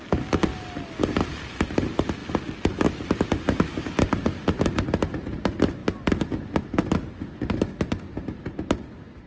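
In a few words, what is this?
fireworks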